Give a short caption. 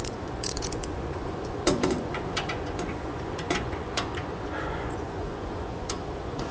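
Light metallic clicks and taps of hand tools on the fuel manifold B-nut fittings of a GEnx jet engine while the B-nuts are torqued. They come scattered.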